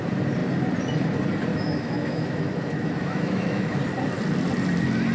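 Punugulu deep-frying in a large wok of oil, a steady sizzle over a constant low rumble.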